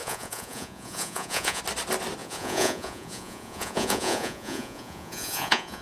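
Serrated bread knife sawing back and forth through the crisp, crackly crust of a pain de campagne on a wooden board, in repeated rasping strokes, with a sharp click near the end as the loaf is cut through.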